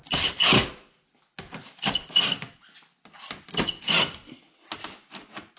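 Cordless drill/driver running in short bursts, six or seven brief whirs with pauses between, as it drives screws up into a car's front splitter.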